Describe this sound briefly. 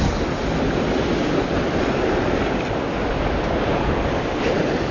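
Sea waves breaking and washing over the rocks of a seawall.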